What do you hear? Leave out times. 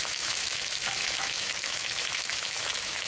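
Sliced onions, green chillies and tomatoes sizzling in hot oil in a large metal wok, stirred with a perforated metal spatula.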